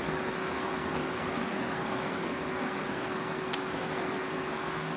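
Steady low background hiss with a faint steady hum, and one sharp click a little past halfway.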